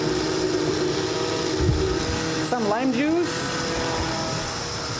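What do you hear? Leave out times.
Countertop blender running steadily, pureeing mango pieces with a little juice added to help it blend.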